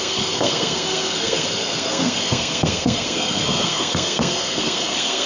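Steady hiss of steam from a standing steam locomotive, with a few sharp knocks, two quick pairs of them about three seconds and four seconds in.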